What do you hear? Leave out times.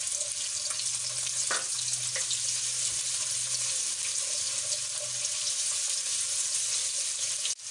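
Sliced onions sizzling steadily in hot oil in a non-stick kadai, with occasional light clicks and scrapes of a spatula stirring them.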